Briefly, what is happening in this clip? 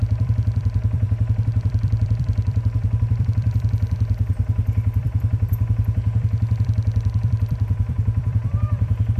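John Deere tractor engine running at a steady, even idle-like pulse.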